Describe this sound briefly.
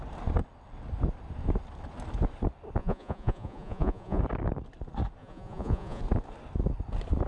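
2021 Polygon Siskiu T7 full-suspension mountain bike descending a bumpy dirt trail at speed: wind buffeting the camera microphone, tyres rolling over dirt, and frequent sharp clatters and knocks as the bike hits bumps.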